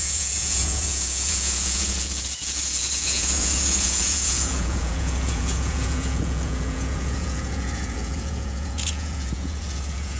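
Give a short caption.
KiwiRail DL class diesel-electric locomotive running light with no wagons.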